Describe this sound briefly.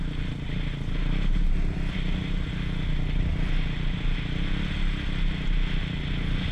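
Husqvarna TC250's 250 cc four-stroke single-cylinder motocross engine running under load while riding, its pitch rising and falling with the throttle. A steady hiss rides over it.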